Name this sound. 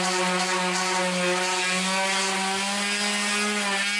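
sander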